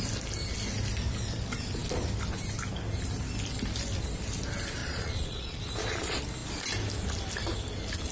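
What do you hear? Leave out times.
Eating by hand from a steel plate: wet squelches as the fingers mix rice and dal, and quiet chewing, in many small scattered clicks.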